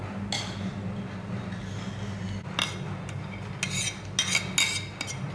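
Metal spoon clinking and scraping against a plate and a steel pot as diced carrot and coriander filling is tipped into mashed sweet potato, in a cluster of sharp clicks through the second half, over a steady low hum.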